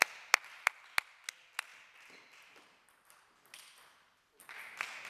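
Table tennis ball clicking off bats and table in a rally: a run of sharp, evenly spaced clicks, about three a second, fading over the first two seconds. More clicks come near the end over a rising hiss of hall noise.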